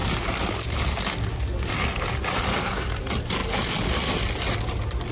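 Plastic packaging crinkling and rustling as it is handled, in a dense, irregular run of crackles.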